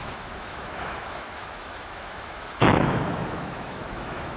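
Phreatomagmatic explosion at an erupting volcanic fissure, lava flashing groundwater to steam: a continuous rumble, then a single loud blast just under three seconds in that dies away over about a second.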